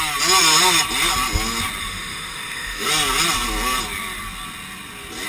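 Dirt bike engine revving up and down as the rider works the throttle and gears through the turns, heard from a camera on the bike, with one sharp knock about a second in. The engine eases off as the bike slows near the end.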